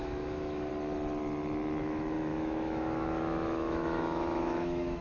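Onboard sound of a minibike's small engine held at high revs, its pitch climbing slowly as the bike accelerates, then the throttle shut about four and a half seconds in so the note drops away. Wind rushes steadily on the microphone underneath.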